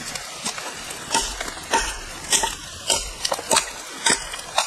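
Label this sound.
wood chopping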